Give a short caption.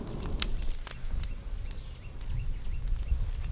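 Outdoor breeze rumbling on the microphone, with scattered sharp clicks and crackles from a smouldering twig fire and feet shifting on dry leaf litter.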